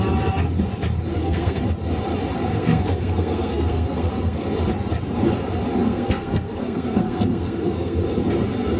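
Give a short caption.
Inside a Sapporo streetcar M100-type tram running on street track: a steady low rumble of wheels and body.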